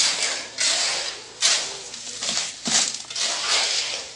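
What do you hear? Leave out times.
Shovels scraping through a gravelly concrete mix and dumping it into a metal wheelbarrow.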